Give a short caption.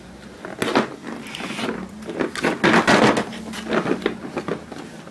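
Close handling noises.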